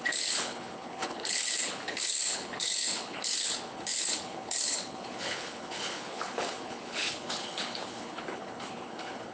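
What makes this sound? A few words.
ratchet wrench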